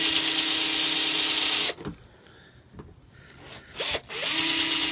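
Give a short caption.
Cordless drill boring a pilot hole through the van's sheet-metal roof. First it goes in a quick string of short trigger bursts.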